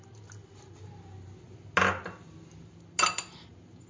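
Metal spoon knocking against glass dishes twice, about two seconds in and again a second later, each a sharp clink with a short ring.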